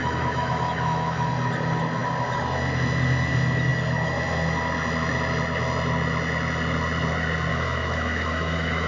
Isle of Eigg - Sitting In an Eigg: Birds & Children Against Propellers
Recorded with a stereo pair of DPA 4060s and a Sound Devices MixPre-3
UK, 3 July 2019